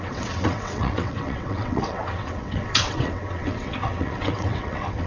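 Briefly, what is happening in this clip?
Soft eating sounds: scattered small clicks and wet squishes of fingers picking rice and pork off a plate, and chewing, over a faint steady low hum.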